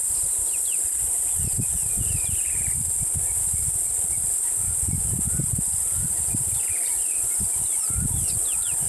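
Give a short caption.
Steady high-pitched insect chorus over the bush, with scattered short falling bird chirps.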